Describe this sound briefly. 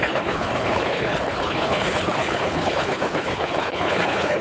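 Freight train cars rolling past close by: steel wheels clacking over rail joints over a steady rumble.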